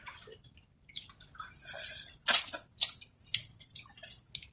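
Shellfish being eaten by hand: wet slurping and sucking at the shells, with a few sharp clicks of shell.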